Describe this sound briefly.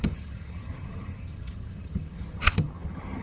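Scattered low thumps and sharp knocks over a faint steady hiss.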